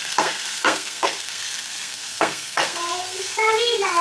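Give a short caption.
Chopped onion frying in hot ghee in a pan with a steady sizzle, while a spoon stirs it, clacking and scraping against the pan at irregular intervals. The onion is being softened gently, not browned.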